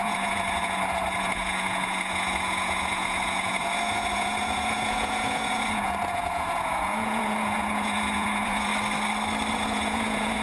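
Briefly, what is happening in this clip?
Sportbike engine running at a steady high rpm with wind and road noise, its pitch dipping or stepping briefly a few times.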